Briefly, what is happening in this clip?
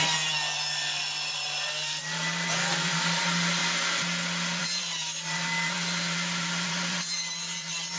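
Table saw running and ripping strips of laminate flooring, a steady motor hum under the cutting noise.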